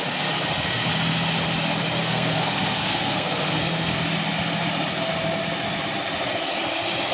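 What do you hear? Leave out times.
John Deere 5210 4WD tractor's diesel engine running steadily under load as it drives a rotary tiller through flooded paddy mud.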